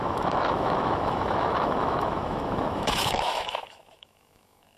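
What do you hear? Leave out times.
Airflow rushing past a Bixler 1.1 FPV plane's onboard camera on a low landing approach.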